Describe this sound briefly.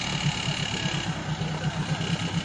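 Off-road 4x4's engine running steadily at low speed, a low, evenly pulsing throb.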